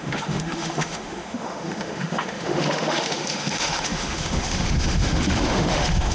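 Ambient sound aboard a small fishing boat: water washing against the hull, with scattered small knocks. A low rumble of wind on the microphone grows louder about two-thirds of the way in.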